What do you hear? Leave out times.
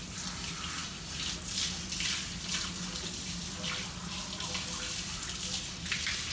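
Water spraying from a garden hose onto a dog's wet coat and splashing on patio pavers: a steady hiss broken by irregular splashes.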